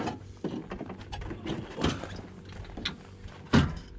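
Clanks and knocks of boat-trailer hardware as the winch strap and hook are worked loose from a small boat's bow. There are several separate knocks, the loudest near the end, over a faint steady low hum.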